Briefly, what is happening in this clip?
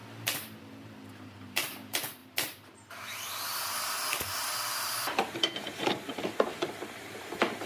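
Woodworking shop sounds: repeated knocks and clicks of hand work on pine boards.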